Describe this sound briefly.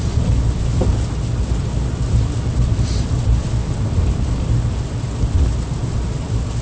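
Cabin noise of a car driving on a wet road: a steady low rumble with the hiss of tyres on wet pavement and rain on the windshield.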